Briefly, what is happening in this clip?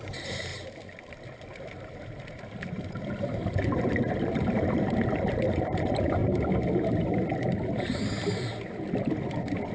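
Scuba regulator breathing heard underwater.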